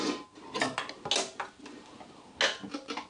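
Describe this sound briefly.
Metal clanks, clicks and scraping as a Citroën Méhari's engine is worked loose by hand from its chassis: several sharp knocks.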